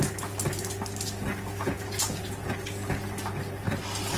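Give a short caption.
AEG Öko Lavamat Sensorlogic 6955 front-loading washing machine on slow wash tumbles: wet laundry and water slosh and patter in the turning drum over a steady mechanical hum from the machine.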